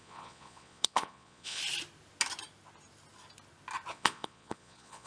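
Peeled carrots being handled on a plastic cutting board: a few sharp knocks, about a second in and again near four and a half seconds, with short scraping rubs between them.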